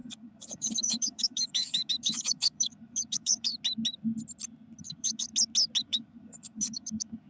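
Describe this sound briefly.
Blue tit nestlings begging for food.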